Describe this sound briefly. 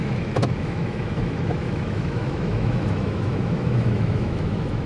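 Steady low rumble of a car's engine and tyres heard from inside the cabin while driving slowly over bumpy roads.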